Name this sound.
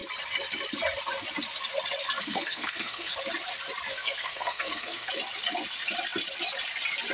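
stream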